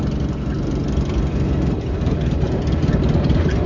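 Small aircraft's piston engine and propeller running steadily at low idle rpm.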